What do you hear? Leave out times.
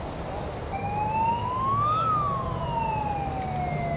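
Surf washing.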